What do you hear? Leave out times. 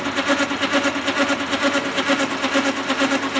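Small metalworking lathe switched on after a few clicks, its motor and gearing running at a steady pitch with a fast even flutter.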